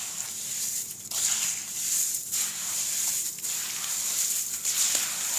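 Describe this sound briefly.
Hands squeezing and kneading a damp sand-and-cement mix in a basin, a steady crunchy, squelching rub.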